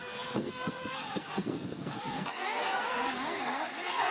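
Several radio-controlled 1/8-scale off-road buggies' small nitro engines buzzing at a high pitch, overlapping and rising and falling as they rev and lift through the corners, growing louder in the second half.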